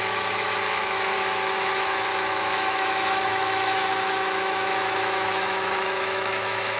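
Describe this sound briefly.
Small engine of a motorised sprayer running steadily at constant speed.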